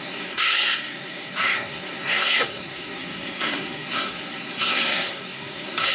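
HT Holden front brake disc rotor being turned on its freshly packed hub, scraping in short bursts about once a second where it rubs on each turn. The rotor is catching on something and not running true.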